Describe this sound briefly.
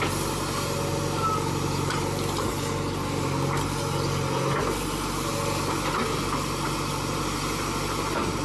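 JCB 3DX backhoe loader's four-cylinder diesel engine running steadily under load while the backhoe digs, with a few sharp knocks from the bucket and arm working in stony soil.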